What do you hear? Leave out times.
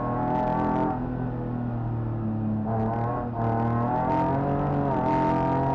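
A BMW race car's engine heard from inside the cockpit, accelerating hard. The revs climb and drop through several gear changes and lifts, with a few short sharp clicks.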